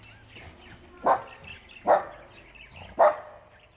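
Shih Tzu puppy barking three times, short sharp barks about a second apart.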